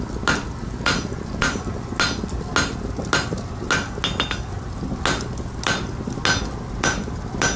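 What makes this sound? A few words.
hammer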